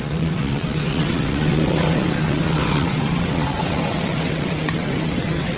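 A steady low hum, like a distant engine, over even outdoor background noise.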